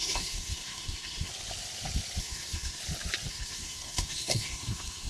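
Whole tilapia frying in oil in a wide wok over a wood fire: the oil bubbles with soft, irregular popping, with a few sharper clicks near the end.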